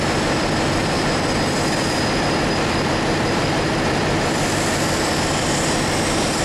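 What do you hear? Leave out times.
Steady, loud machinery noise of a ship's engine room: a constant roar with several steady humming tones and no let-up.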